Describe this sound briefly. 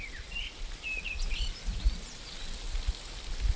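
Nature ambience fading in.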